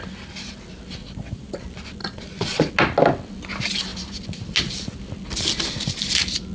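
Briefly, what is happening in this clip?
Cardboard packaging and paper being handled: irregular knocks, scrapes and rustles as a box is opened and a folded paper leaflet is pulled out.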